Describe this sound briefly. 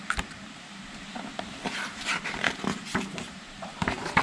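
A page of a hardcover picture book being handled and turned.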